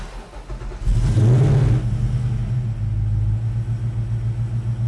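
Ford Coyote 5.0-litre DOHC V8 started up on its newly installed Holley Terminator X Max ECU. The starter cranks for about a second, then the engine catches, flares up loudly and settles into a steady idle.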